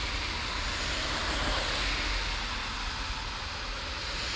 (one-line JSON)
{"title": "refrath, lustheide, nasse fahrbahn", "description": "strassenverkehr auf nasser strasse, morgens\nsoundmap nrw:\nsocial ambiences/ listen to the people - in & outdoor nearfield recording", "latitude": "50.95", "longitude": "7.11", "altitude": "69", "timezone": "GMT+1"}